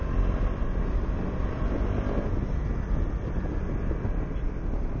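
Motorcycle ride heard from a camera on the bike or rider: a steady rush of wind on the microphone with engine and road noise underneath.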